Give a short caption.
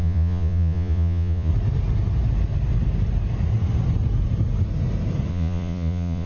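Steady low rumble of a car driving on a snow-covered highway, heard from inside the cabin: road and engine noise.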